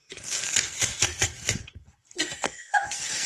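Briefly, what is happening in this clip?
Cardboard Glossybox and tissue paper being handled and unpacked: a rapid run of scratchy rustling and clicking, broken by two short pauses.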